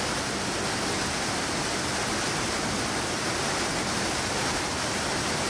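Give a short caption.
Water pouring through a fish ladder's weir slot and crashing into churning whitewater below: a loud, steady rush.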